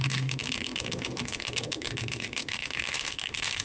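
Aerosol can of high-temperature spray paint being shaken hard, its mixing ball rattling in a fast, even clatter as it stirs the paint before spraying.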